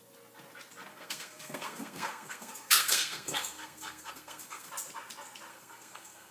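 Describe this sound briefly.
A dog panting and moving about, its nails clicking on a hardwood floor. The panting is a sign of its separation anxiety.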